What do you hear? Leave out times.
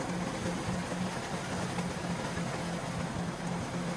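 Kubota DC105 combine harvester running steadily under load.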